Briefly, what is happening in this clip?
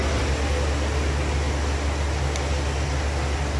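Steady low hum with a hiss over it, like a fan or air conditioner running.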